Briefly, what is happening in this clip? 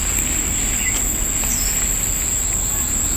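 A steady high-pitched drone of insects.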